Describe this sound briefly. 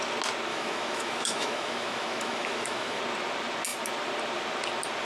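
Small plastic mount parts and metal needle-nose pliers being handled and fitted together: scattered sharp clicks and taps, a few louder knocks, over a steady hiss.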